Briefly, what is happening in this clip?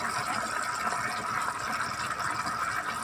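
Lamb pieces in oil, smen and spices simmering in a steel pot, a steady bubbling and sizzling hiss.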